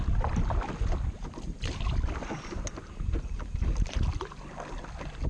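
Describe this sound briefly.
Wind rumbling on the microphone while a canoe is paddled into the wind, with irregular splashes and knocks from the paddle strokes.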